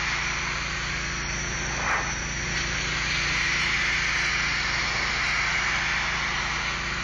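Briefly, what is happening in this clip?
High-pressure washer spray hissing against a brick wall, swelling and fading in slow waves as the wand sweeps back and forth, over a steady low engine hum. A few short sharp clicks.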